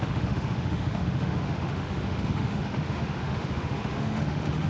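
A motor engine running close by with a fast, steady low throb, over the hiss of rain.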